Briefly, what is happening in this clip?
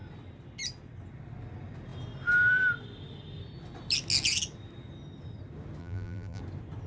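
Peach-faced lovebirds chirping.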